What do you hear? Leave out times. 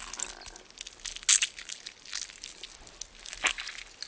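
Close-up biting and chewing of crunchy syrup-coated fruit slices.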